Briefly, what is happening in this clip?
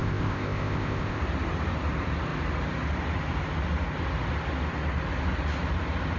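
Steady roar of a paint spray booth's ventilation fans running, with a low hum underneath and no change in level.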